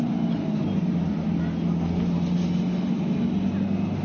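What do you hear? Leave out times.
Inside a moving city bus: the engine and drivetrain drone, the pitch rising and falling several times as the bus speeds up and slows, with passengers' voices faintly behind it.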